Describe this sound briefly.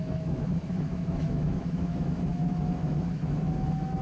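Cabin noise of a Southwest Boeing 737 taxiing to the gate: the jet engines running at idle as a loud, steady low hum.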